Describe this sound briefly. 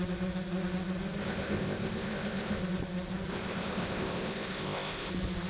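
Homemade quadcopter's electric motors and propellers buzzing steadily, heard from the GoPro mounted on it, with heavy wind and vibration noise.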